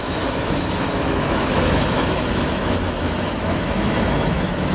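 Freight train of tank wagons rolling away along the track: a steady low rumble of wheels on rail.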